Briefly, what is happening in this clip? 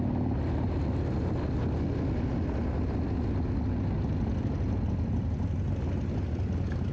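Harley-Davidson Dyna Low Rider V-twin running on the move.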